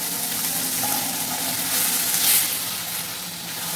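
Diced onion, bell pepper and tomato sizzling in olive oil in a stainless steel frying pan as they are stirred with a spatula; a steady hiss that swells briefly a little past halfway.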